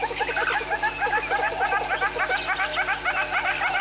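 Several birds calling at once in rapid, repeated chattering notes, a dense chorus that grows louder about half a second in.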